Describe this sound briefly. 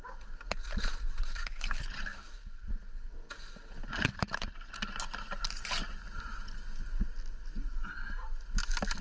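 Wind buffeting the microphone, with irregular scraping and crackling of dry palm fronds and frond bases as they are cut with a hand pruning saw.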